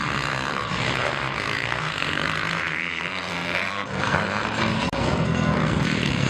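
Several motocross bikes racing in a pack, their engines revving up and down through the gears. The sound is loud and continuous, with a momentary break about four and a half seconds in.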